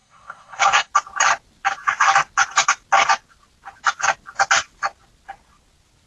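Irregular run of short clicks and knocks from hands working on a power sprayer pump, about fifteen in four or five seconds, stopping about a second before the end.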